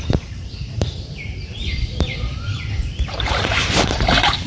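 Feet wading and splashing through shallow water, starting about three seconds in. Before it, a few sharp clicks and faint bird chirps.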